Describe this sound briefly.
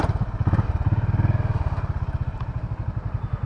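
Honda CB350RS's single-cylinder engine and exhaust idling with an even, rapid pulsing beat.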